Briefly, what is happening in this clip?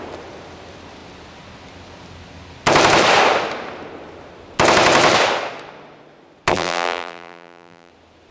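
AR-15 rifle with a Slide Fire SSAR-15 bump-fire stock firing in rapid bursts, the recoil driving fast repeated shots like automatic fire.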